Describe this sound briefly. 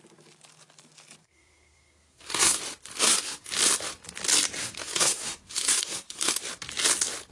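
Hands working slime.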